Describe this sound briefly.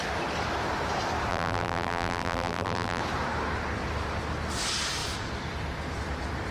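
Diesel locomotive running with a steady low engine drone under a wash of mechanical noise, broken by a few short hisses of air.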